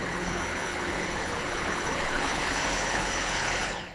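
Dyson V6 cordless vacuum running: a steady rush of air with a thin, high, constant whine from its small high-speed motor, fading out at the very end.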